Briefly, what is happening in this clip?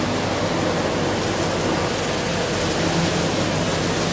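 Corn harvester running in the field: a steady low engine drone under a loud, even rush of machinery noise.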